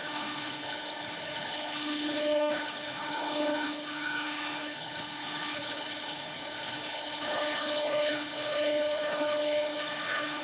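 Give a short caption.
CNC router spindle carving a relief pattern into a solid wood door panel: a steady high whine over a constant hiss of cutting, with the pitched tone swelling and fading in irregular stretches as the bit works through the wood.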